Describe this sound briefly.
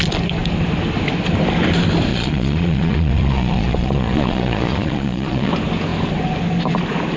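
Small fishing boat's engine running with a steady low hum under wind and sea noise, with a few sharp clicks.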